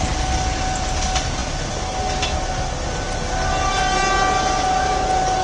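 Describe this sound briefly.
Argo Bromo Anggrek passenger train receding down the line, its rumble and wheel noise on the rails easing off.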